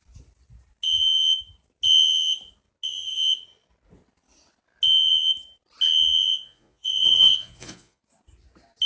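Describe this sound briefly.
Fire alarm sounding a high, steady beep in the temporal-three pattern.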